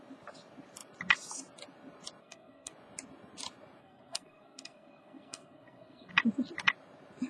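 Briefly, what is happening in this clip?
Pages of a paper colouring book being turned by hand: light paper ticks and rustles.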